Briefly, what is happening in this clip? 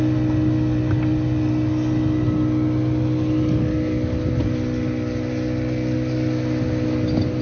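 Fishing boat's engine running steadily under way, a constant drone.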